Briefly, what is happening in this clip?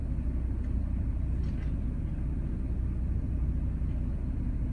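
Pickup truck engine idling: a steady low rumble heard from inside the cab.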